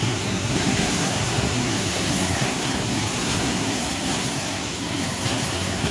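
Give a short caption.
Sea surf breaking on a rocky shore, with foaming water rushing and draining through the gaps between the rocks as a steady rush. Wind buffets the microphone.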